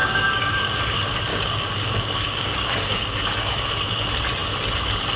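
Chop suey vegetables simmering in the pan: a steady, soft hiss of liquid bubbling and sizzling, with one small click near the end.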